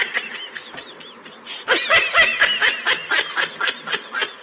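A child giggling in short repeated runs, near the start and again about two seconds in, over sharp crunches of a crisp fried papad being bitten and chewed.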